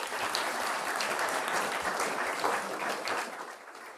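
Audience applauding, many hands clapping at once, thinning out near the end.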